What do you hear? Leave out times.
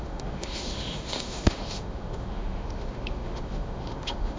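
Person eating khanom jeen rice noodles, slurping strands of noodles and chewing in short hissy bursts, with light clicks of fork and spoon against a plate.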